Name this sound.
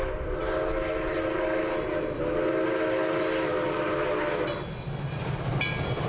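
steam locomotive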